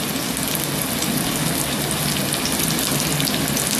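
Chopped onions and tomatoes frying in oil with curry leaves in a steel pan: a steady, gentle sizzle with faint scattered crackles.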